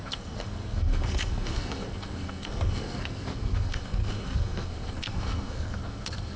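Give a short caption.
Close-up chewing and eating sounds, with scattered sharp clicks of wooden chopsticks against a plastic lunchbox tray.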